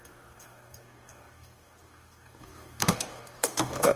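A steady low hum. About three seconds in, a quick run of sharp clacks as an ambulance side compartment door is swung shut and latched.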